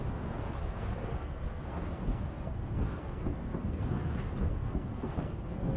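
Wind buffeting a deck-mounted camera's microphone as a steady, heavy low rumble, mixed with water rushing along the hull of a Farr 280 sportsboat sailing downwind under spinnaker at about 8 knots.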